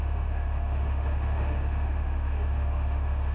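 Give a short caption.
Fishing boat's inboard engine running at a steady low drone while the boat is underway trolling, with wind and water rushing past the hull.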